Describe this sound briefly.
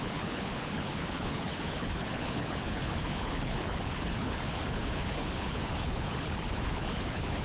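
A tall, stepped mountain waterfall, about 60 to 70 feet high, pouring down rock steps in a steady, full rush of water.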